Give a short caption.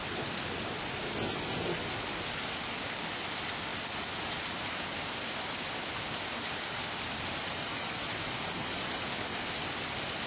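Steady rain falling.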